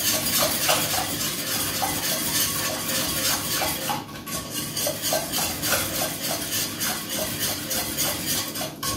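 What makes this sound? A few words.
whisk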